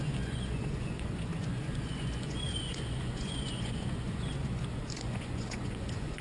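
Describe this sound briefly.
Domestic cat chewing a shrew: a steady run of small, irregular clicks and crunches as its teeth work through the carcass.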